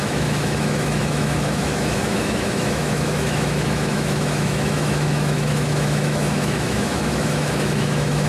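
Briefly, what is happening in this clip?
Steady low hum and noise of laundromat machines running, the hum dropping out briefly a few times and coming back.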